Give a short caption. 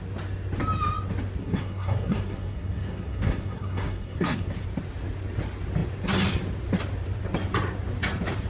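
Passenger train rolling along the track, heard from the side of a car: a steady low rumble with irregular sharp clacks and clunks from the wheels and trucks running over the rails.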